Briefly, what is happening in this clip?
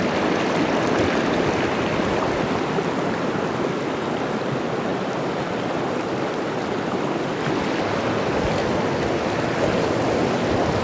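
A small, shallow river rushing over rocks in fast riffles: a steady, even rush of water.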